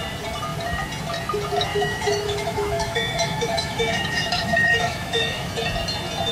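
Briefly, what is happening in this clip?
Cowbells on a grazing cattle herd, many bells of different pitches clanking and ringing irregularly and overlapping.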